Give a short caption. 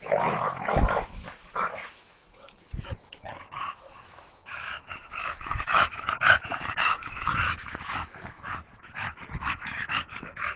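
A pit bull and a bulldog growling in bursts as they play-fight.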